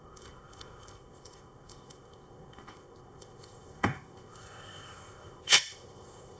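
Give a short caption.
Varga VBR Small folding knife with Skiff pivot bearings being handled.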